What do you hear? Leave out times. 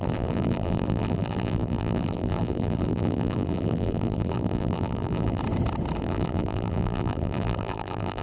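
A scooter riding along at road speed, wind rushing over the microphone with the engine running underneath.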